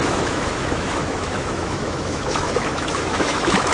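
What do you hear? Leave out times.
Ocean waves breaking on a shore.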